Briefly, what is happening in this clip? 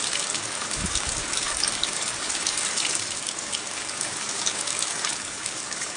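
Floodwater rushing and pouring, a steady hissing wash of water.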